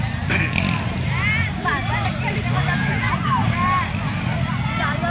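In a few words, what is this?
motorcycle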